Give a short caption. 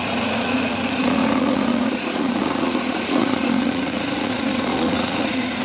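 Cordless battery saw with a jigsaw-style reciprocating blade running steadily as it cuts through a hard wooden 4x6 beam.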